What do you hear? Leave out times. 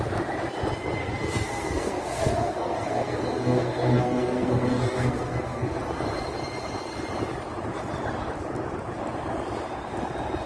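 Steady hum of city traffic from a nearby avenue.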